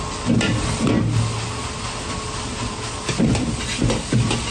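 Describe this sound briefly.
Metal ladle knocking and scraping against a wok as egg fried rice is stir-fried and tossed, over a steady hiss.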